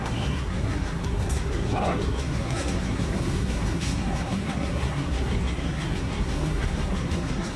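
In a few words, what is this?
background noise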